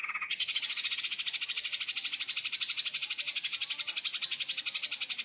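Male green leafbird (cucak ijo) singing: a loud short note, then a long, very fast, even chattering trill of about a dozen notes a second that lasts about five seconds. This is the long 'ngekek' chatter prized in songbird training and contests.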